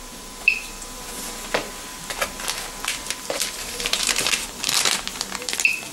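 Homemade Geiger counter with an SBM-20 tube giving two short, sharp high beeps about five seconds apart, each a single count at background radiation level. Irregular faint crinkling and rustling comes in between.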